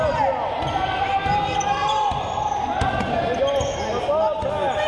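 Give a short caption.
A basketball being dribbled and bouncing on a hardwood gym floor, with sneakers squeaking and players and spectators calling out, all echoing in a large hall.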